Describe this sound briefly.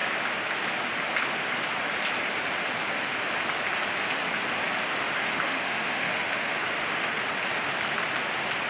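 Heavy rain falling steadily, a dense even hiss of rain on roofs and trees.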